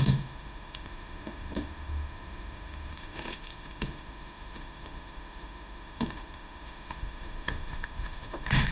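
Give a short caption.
A flat metal blade prying at the steel case and bezel of a Seiko 6309-7290 dive watch. Small scraping and crackling comes from its cracked crystal glass, with a handful of sharp snaps as parts pop loose.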